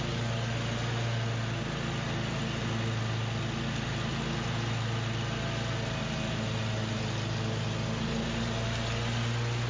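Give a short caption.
Scag V-Ride II stand-on mower's engine running steadily, with its blades cutting through tall, overgrown Bermuda grass.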